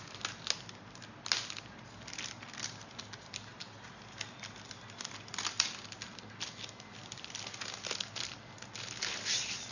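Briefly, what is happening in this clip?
Clear plastic protective bag around a laptop crinkling and crackling as its seal sticker is peeled off and the bag is pulled away, in many short, irregular crackles over a steady low hum.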